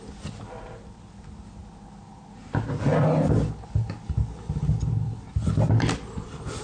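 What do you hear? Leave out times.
Small screwdriver clicking and tapping against the plastic case and circuit board of a remote control as it is taken apart, a quick irregular run of sharp clicks.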